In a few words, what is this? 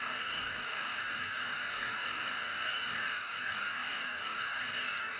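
dental suction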